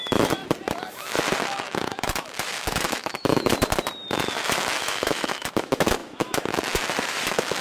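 Firework batteries firing in rapid succession: a dense run of bangs and crackling star bursts. A long whistle slowly falls in pitch from about three seconds in, and another starts near the end.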